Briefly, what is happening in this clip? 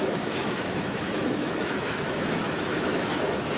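BOXN open freight wagons rolling past on the rails: a steady rumble and clatter of steel wheels on track.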